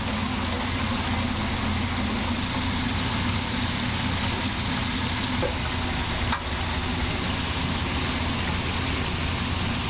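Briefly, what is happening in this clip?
Breaded chicken deep-frying in a commercial fryer: the oil sizzles and bubbles steadily, over a constant low hum of kitchen machinery.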